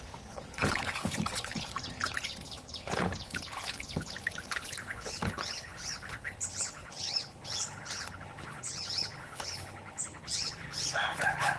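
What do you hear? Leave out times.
Water poured into a plastic basin of cabbage and lettuce leaves.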